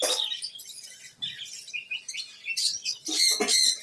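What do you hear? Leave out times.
Small birds chirping steadily.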